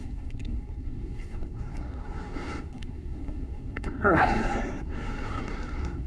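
A rubber hose stuck fast on its fitting, twisted and worked by hand: rubber squeaking and scraping against the fitting, with one louder, short burst of noise about four seconds in.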